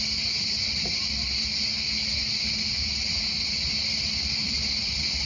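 Steady high-pitched chorus of insects chirring without a break, over a low rumble, with one faint tap about a second in.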